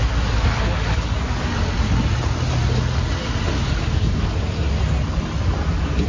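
Wind buffeting the microphone: a loud, unsteady low rumble with a noisy hiss above it.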